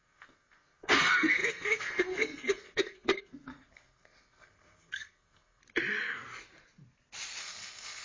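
A person laughing in one loud burst of quick, pulsing laughs lasting about two seconds, followed a few seconds later by a shorter noisy burst. Faint clicks come before the laughter and a steady hiss near the end.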